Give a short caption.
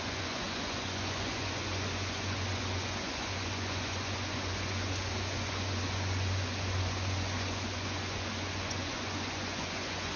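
Shallow stream water rushing and rippling over stepping stones and rocks, a steady even rush, with a low hum underneath for most of the time.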